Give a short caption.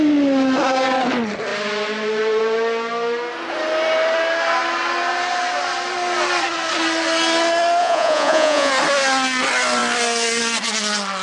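Lola FA 99 formula race car engine at high revs under full acceleration. Its pitch climbs through each gear and drops sharply at quick upshifts.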